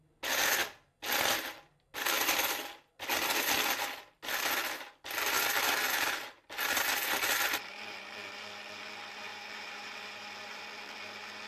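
Orpat 1200-watt mixer grinder with stainless steel blades grinding whole dried turmeric. It is pulsed in seven short loud bursts, then runs steadily and more quietly for about four seconds with an even hum, stopping near the end, as the hard turmeric pieces are ground to powder.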